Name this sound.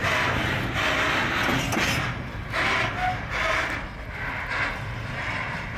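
freight train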